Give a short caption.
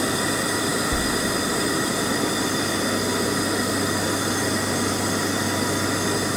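Camp Chef Everest propane stove burner running at full flame under a saucepan of water, a loud, steady rushing noise as the water heats toward a boil.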